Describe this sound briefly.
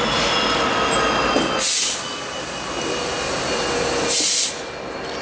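A pair of diesel locomotives, a Union Pacific EMD SD9043MAC and a CP GE unit, running as they roll slowly past, with a steady high-pitched whine over the engine sound.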